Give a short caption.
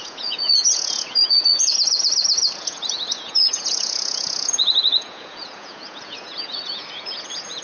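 Birdsong ambience: several small birds chirping and singing rapid high trills, over a faint steady hiss.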